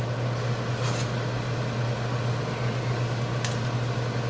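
Steady low fan-like hum with an even rushing noise over it, and a light tap of a metal spoon against a pot about three and a half seconds in.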